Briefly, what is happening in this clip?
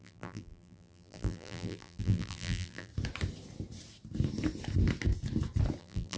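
A sheet of paper being folded and creased by hand.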